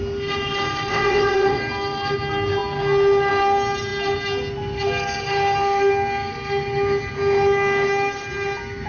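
Water-cooled 2.2 kW spindle of a wood CNC router whining at a steady pitch as the bit cuts into a wooden board. Higher tones above it shift in pitch every few seconds as the machine's stepper-driven axes change speed and direction.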